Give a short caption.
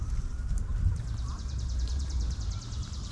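Outdoor ambience: a steady low rumble.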